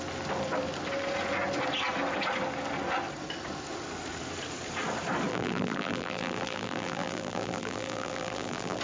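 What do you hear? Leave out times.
Komatsu PC230-11 hydraulic excavator working: its diesel engine and hydraulics running with a steady whine while the bucket scrapes and rakes soil and stones, which crackle and rattle down the bank. The low rumble swells a few times as the machine works harder.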